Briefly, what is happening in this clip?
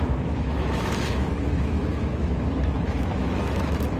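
Several NASCAR Cup Series stock cars' V8 engines running at low speed as the cars roll past one after another. Their engine note rises and falls as each goes by.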